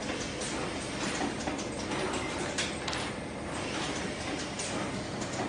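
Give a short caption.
Semi-automatic paper box gluing and forming machine running, with repeated sharp clacks from its forming mechanism over a steady mechanical hum.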